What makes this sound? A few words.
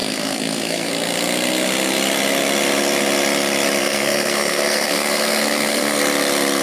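garden tractor engine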